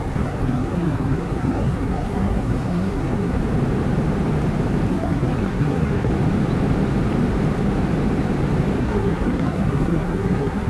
during storm
the city, the country & me: march 8, 2013
Deutschland, European Union, March 2013